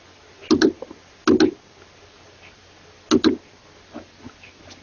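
Computer mouse clicked three times, each a quick press-and-release double click: a pair about a second in, another about one and a half seconds in, and a third a little past three seconds.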